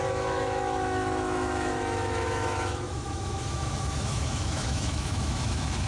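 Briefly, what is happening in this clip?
Union Pacific SD70ACe diesel locomotive sounding its multi-note air horn in separate blasts.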